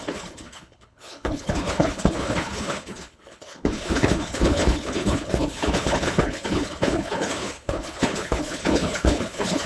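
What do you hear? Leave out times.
Gloved punches landing in rapid combinations on a hanging Everlast heavy bag, the bag's hanging chain jangling and clinking with the hits.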